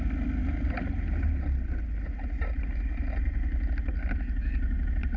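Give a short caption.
ATV engine running steadily on a dirt trail, heard close up from a camera mounted on the machine, with a few light knocks along the way.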